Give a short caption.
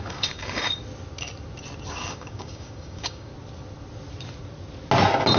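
Metal parts of a South Bend lathe tailstock clinking and clicking as they are handled and fitted together: the new Acme screw, the ram and the handwheel.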